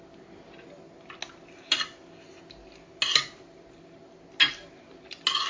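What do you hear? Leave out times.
Metal spoon scraping and scooping food on a glazed ceramic plate.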